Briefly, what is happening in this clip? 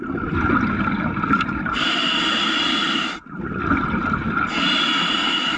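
A diver breathing slowly and heavily through a mouthpiece.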